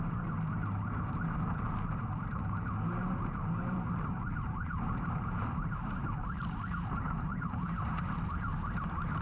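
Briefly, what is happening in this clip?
Can-Am X3 side-by-side engine running hard under race load, its note rising and falling with throttle, with a steady high whine over it.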